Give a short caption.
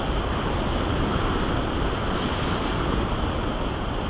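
Steady rush of airflow over the camera microphone on a Musger MG12a glider under aerotow.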